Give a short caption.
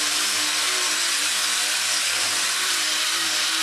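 Handheld cordless power tool running continuously against wood, with a steady motor whine.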